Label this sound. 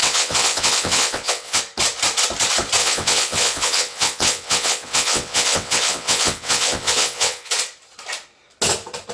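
toy blaster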